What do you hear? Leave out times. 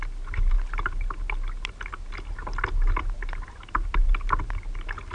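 Water slapping and sloshing against the plastic hull of a fishing kayak, with a steady deep rumble of wind on the microphone and many irregular knocks and clicks from the hull and fishing gear while a fish is fought on rod and reel.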